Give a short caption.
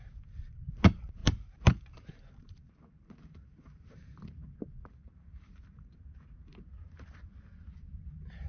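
Pick mattock striking into rocky soil: a string of sharp, irregular chops and knocks, some in quick pairs, with short pauses between.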